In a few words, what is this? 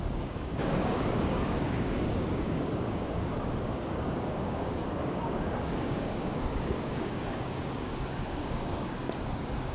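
ocean waves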